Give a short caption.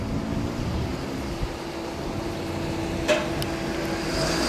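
Honda CB1300 Super Bol d'Or's inline-four with an Akrapovič exhaust pulling away and fading into the distance, over steady street traffic noise.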